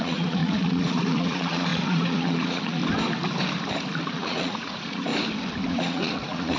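Water sloshing steadily with irregular splashes, from wading through shallow floodwater on a flooded street.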